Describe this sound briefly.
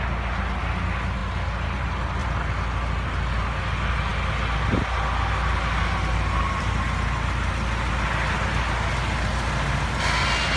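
Engine of a tram vehicle running steadily as it is driven.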